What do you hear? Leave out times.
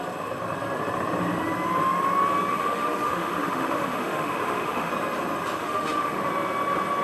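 Jaquet Droz Time Writer automaton's mechanism running as its pen writes out the time on a card.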